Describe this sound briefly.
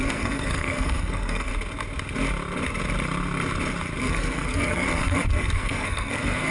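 Small motorboat engine running steadily, with wind buffeting the microphone in irregular low gusts.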